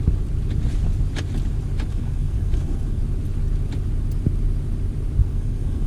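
Pickup truck heard from inside the cab while driving: a steady low engine and road rumble with a few faint clicks or rattles.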